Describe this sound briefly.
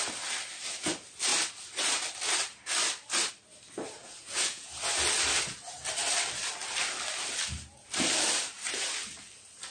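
Wrapping paper rustling and crinkling in many short, irregular bursts as it is folded and smoothed around a gift box by hand.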